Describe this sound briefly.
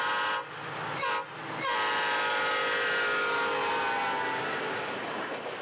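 Amtrak passenger locomotive's air horn sounding a chord in several long blasts with brief breaks and one short one.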